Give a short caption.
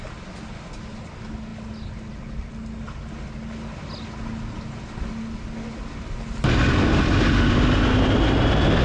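Low wind rumble with a faint steady hum.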